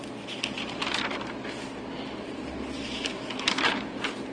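Pages of a paper sales circular rustling and crackling as they are handled and turned, in a series of short rustles.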